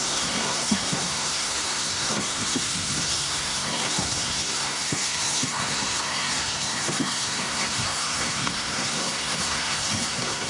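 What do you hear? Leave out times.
Steam locomotive 47324, an LMS Fowler 3F 'Jinty' 0-6-0 tank engine, running slowly light engine with a loud, steady hiss of escaping steam.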